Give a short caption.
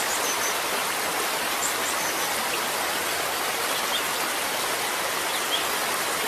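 Steady rushing of a flowing stream, with faint, short high-pitched blips scattered through it.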